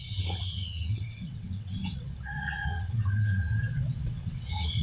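Birds calling: a falling chirping call at the start and again near the end, and two short, clear notes in the middle, over a steady low rumble.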